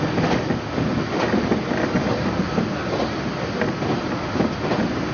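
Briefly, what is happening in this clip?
Aoimori Railway electric train running at speed, heard from inside the car: a steady rumble of wheels on rail with a hum that comes and goes.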